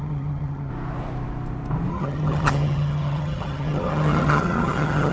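Aston Martin DBX 707's twin-turbo V8 in Sport Plus mode under acceleration. It gets louder about one and a half seconds in, dips briefly in pitch near the middle, then climbs again as the car pulls.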